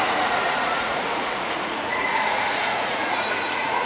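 Steady hubbub of an indoor shopping-mall concourse, with faint distant voices.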